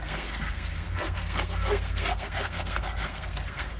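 Microfiber rag rubbing along the cast-iron sump gasket rails of a Ford 351 Cleveland block in a run of quick, irregular strokes, wiping the gasket surface clean with wax and grease remover.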